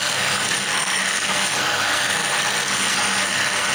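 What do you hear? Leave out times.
Wood lathe running while a hand-held turning chisel cuts a spinning wooden spindle, a steady scraping hiss of wood shavings being peeled off.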